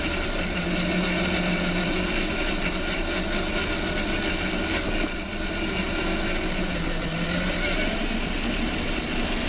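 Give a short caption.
Traxxas TRX-4 Defender RC crawler's electric motor and geared drivetrain whining, the pitch rising and falling again and again with the throttle.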